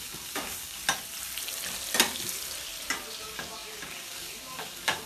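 Sausages sizzling in a frying pan: a steady hiss, broken by about eight sharp clicks and knocks at irregular intervals.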